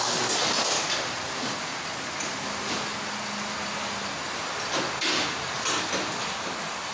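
Repair-shop background noise. A loud hiss stops about half a second in, and near the end come two sharp knocks less than a second apart as a worker handles a wooden block and tools by the van.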